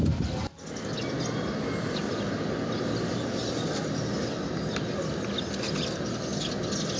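The rumbling tail of a homemade alcohol-fuelled boga gun's blast, cut off abruptly about half a second in. Then a steady outdoor background with faint bird chirps.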